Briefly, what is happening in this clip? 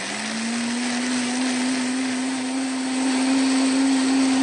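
Countertop blender puréeing cashews with water into cashew ranch.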